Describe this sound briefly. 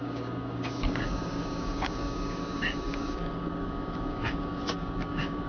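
Light scattered clicks and taps of hands handling clay and sculpting tools on a wooden board, over a steady low electrical hum.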